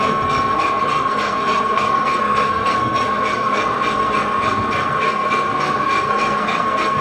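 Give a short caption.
Metal lathe boring the hub of a cast iron pulley: the boring bar cuts with a steady high-pitched ring and a quick regular pulsing. The cut is uneven over patches of rough casting, and the bar's tip is flexing.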